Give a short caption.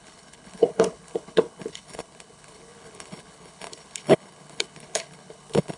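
Small brass padlock parts, a lock core and its key pins, being handled and set down, giving scattered light metallic clicks and taps.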